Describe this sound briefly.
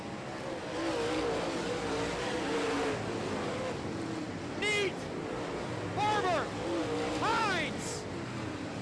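A pack of super late model dirt-track race cars running flat out, their V8 engines droning together with pitch that wavers up and down as they race through the turn.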